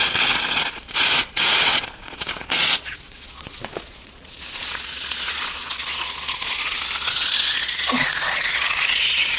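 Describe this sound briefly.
Crackling lotion worked right at a microphone.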